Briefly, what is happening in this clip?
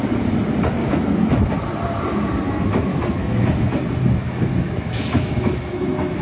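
Sydney Trains Tangara double-deck electric train pulling into a platform and slowing to a stop.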